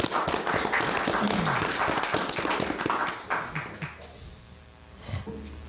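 A small audience clapping in a meeting room, dense hand claps that die away about three and a half to four and a half seconds in.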